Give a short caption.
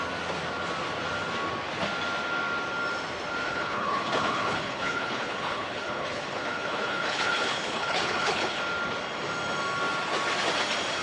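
Freight train hauled by a JR Freight Class EF210 locomotive moving through the yard, its wagon wheels rumbling on the rails.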